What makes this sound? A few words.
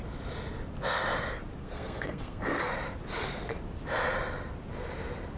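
breathing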